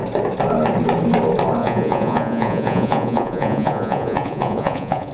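A homemade two-cylinder Stirling engine runs with an even, rhythmic clicking of about five clicks a second.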